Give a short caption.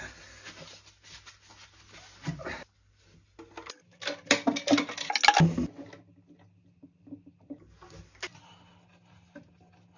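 Hands handling and fitting plastic sink drain pipes and fittings: scattered clicks, knocks and rubbing of plastic.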